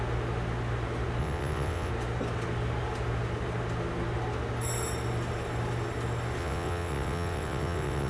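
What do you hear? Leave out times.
Steady running noise of a Taiwan Railway EMU700 electric commuter train: a constant low hum and rumble.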